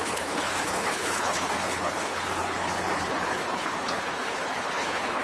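Steady noise of distant city traffic, with a faint low hum running underneath.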